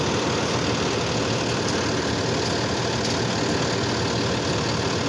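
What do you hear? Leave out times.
Automated side-loader garbage truck's engine idling steadily.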